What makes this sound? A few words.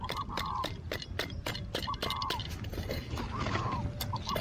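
shovel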